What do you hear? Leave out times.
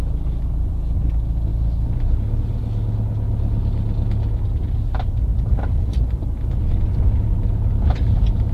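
A BMW's engine running at low revs while the car reverses, heard from inside the cabin as a steady low rumble.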